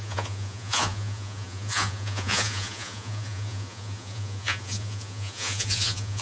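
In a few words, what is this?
slime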